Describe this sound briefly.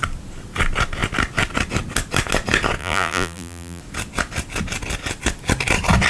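A metal-tipped dotting tool scraping and crushing pressed eyeshadow powder in a plastic palette, in quick runs of scratchy strokes with short pauses between them.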